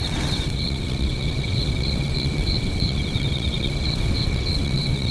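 Crickets chirping steadily in a night ambience: a high trill that pulses about three times a second, over a low background rumble.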